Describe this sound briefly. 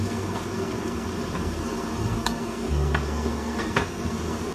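Metal spoon clinking and scraping against a cooking pot while stirring noodles in water, with a scattered series of sharp clinks, over a steady low machine hum.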